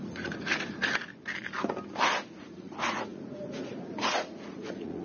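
Potting soil mix being scooped and scraped across a concrete floor with a small hand trowel, in a series of short scraping strokes; the loudest comes about one and a half seconds in.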